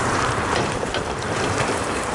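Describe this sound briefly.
Riding noise from a Python recumbent cargo bike and its trailer moving fast on asphalt: wind rushing over the microphone with tyre and rattle noise underneath.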